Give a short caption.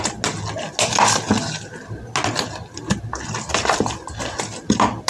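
Metal spoon stirring chopped tomatoes, onions and peppers in a plastic bowl: irregular clicks and scrapes of the spoon against the bowl's sides.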